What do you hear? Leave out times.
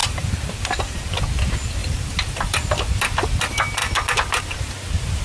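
Scattered light clicks and taps of metal carburetor parts as a Holley float bowl is pushed back into place and handled, over a steady low hum.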